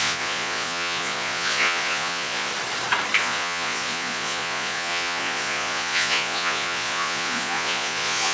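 Soaked bihon rice noodles being pulled apart and squeezed by hand in plastic basins of water: wet squelching and dripping, with small splashes here and there over a steady hiss.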